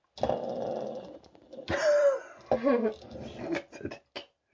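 A child's voice making a growling, whooshing jet-engine noise with gliding pitch, mimicking a toy fighter jet, followed by a few short clicks.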